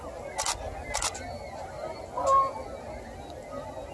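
A DSLR shutter firing twice, two sharp clicks about half a second apart, then a short faint honk from a Canada goose about two and a half seconds in.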